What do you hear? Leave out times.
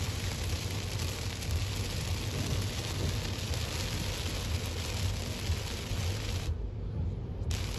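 Steady road noise inside a car driving on a wet motorway in the rain: a low rumble of tyres and engine under the hiss of rain and road spray.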